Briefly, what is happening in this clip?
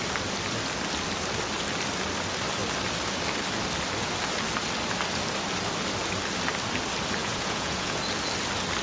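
Steady gentle rain: an even hiss of rainfall with faint scattered drop ticks.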